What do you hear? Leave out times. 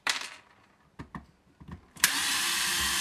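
Cordless electric screwdriver running in three short bursts.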